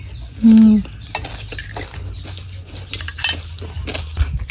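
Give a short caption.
Metal fork and spoon clinking and scraping against a ceramic plate while scooping up fried fish.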